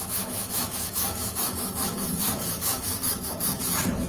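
Hand wire brush scrubbing a steel pipe fitting on a heating-oil tank in quick back-and-forth strokes, about four a second, scraping off old pipe dope.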